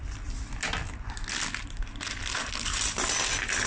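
Thin plastic packaging crinkling as Beyblade parts are tipped out, with small metal and plastic pieces clinking onto a tabletop.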